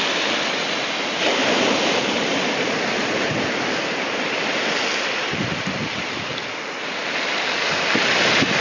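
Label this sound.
ocean waves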